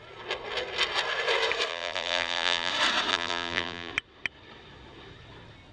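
Military jet making a low pass at an air show: its engine noise swells into a loud rush with crackle and stops abruptly about four seconds in.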